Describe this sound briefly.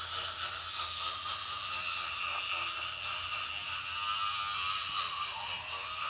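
Battery-powered electric toothbrush buzzing steadily while brushing teeth, the head rattling and scraping against the teeth, its tone shifting as the mouth moves.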